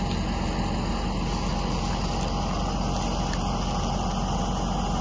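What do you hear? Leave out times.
Steady drone of farm machinery engines running, with a faint steady whine on top and no change in speed.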